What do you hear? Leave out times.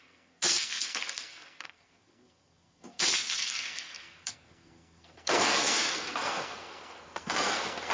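Rifle fired over and over at downrange targets.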